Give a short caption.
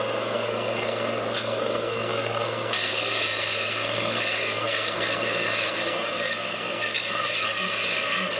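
Benchtop belt-and-disc sander running, grinding a steel angle iron pressed against it: a steady motor hum under a harsh grinding hiss.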